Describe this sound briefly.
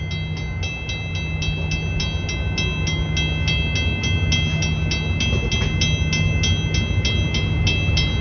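Railroad grade-crossing bell ringing in steady, evenly spaced strokes over the low rumble of a departing Trinity Railway Express commuter train.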